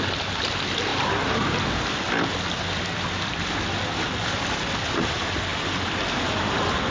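Outboard boat engines idling low under a steady wash of water noise, with a few sharp knocks, the loudest about two seconds in.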